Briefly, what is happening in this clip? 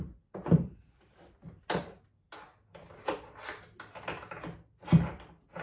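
Wooden cabinet door being fitted to a wall cabinet's hinges: an irregular series of knocks and clicks with handling noise between them, and a few sharp thunks as the door meets the cabinet.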